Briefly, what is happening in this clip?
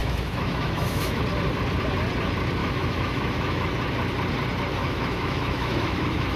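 Shaktiman (MAN 415) military truck's diesel engine running with a steady, rough clatter.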